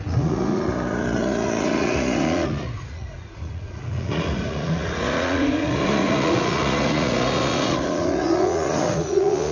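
Drag race car engines revving at the starting line. The pitch climbs and holds steady, falls away about two and a half seconds in, then climbs again a couple of seconds later and holds higher toward the end.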